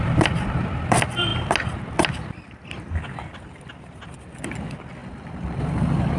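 Kitchen knife chopping a red onion on a wooden cutting board: four sharp knocks of the blade on the board about half a second apart in the first two and a half seconds. Then softer, fainter cuts as the knife goes through a tomato.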